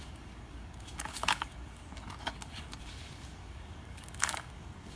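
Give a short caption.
Gloved hands digging and mixing potting soil laced with river rock and lava rock in a plastic tub.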